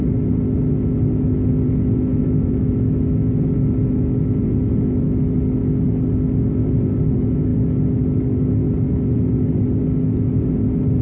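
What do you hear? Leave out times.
Inside the cabin of an Airbus A330 climbing after takeoff: a steady drone of its jet engines with a low rumble and a constant deep hum.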